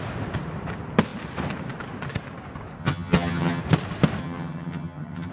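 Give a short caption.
Aerial fireworks display.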